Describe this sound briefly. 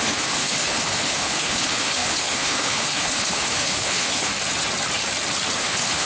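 Rain falling steadily on puddled concrete and wet leaves.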